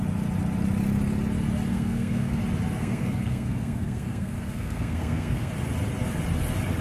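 Large tour bus's diesel engine running at low speed as the bus rounds a tight bend, a steady low drone that rises slightly in pitch a second or two in and then settles.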